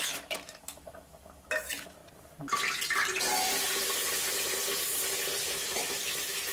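Batasa and rock-sugar pieces tipped from a plate into an aluminium pot of simmering milk, with a few knocks at first. About two and a half seconds in, a steady, loud swishing begins as a steel ladle stirs the milk in the pot.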